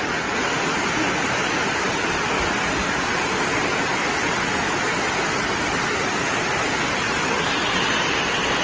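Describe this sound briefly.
Waterfall rushing down rock slabs into a pool: a steady, even rush of falling water heard close at hand.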